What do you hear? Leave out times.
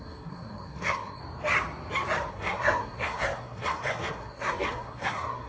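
Dog barking repeatedly in quick, irregular runs of short barks, with a few brief pauses between runs.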